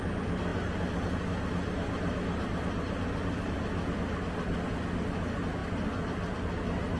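Steady low rumble of a vehicle engine running, an even drone with a low hum underneath and no change in level.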